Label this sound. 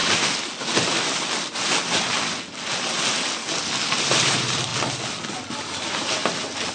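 plastic bag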